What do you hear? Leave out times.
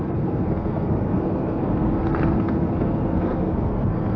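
Steady engine and road noise inside a semi-truck's cab at highway speed, with a steady hum running under it.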